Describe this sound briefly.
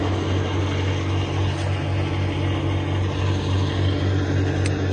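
Steady low machinery hum, unchanging throughout.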